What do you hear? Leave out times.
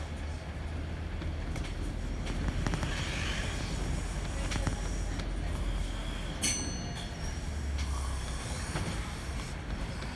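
Interior sound on a moving double-decker bus: a steady low engine and road rumble.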